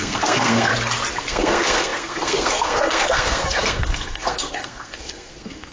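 Footsteps and clothing rustle of people walking along a rough rock tunnel floor, irregular and uneven, fading away from about four and a half seconds in.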